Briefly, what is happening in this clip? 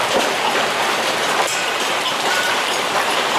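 Hailstorm: hailstones pelting down in a loud, dense patter of countless sharp ticks.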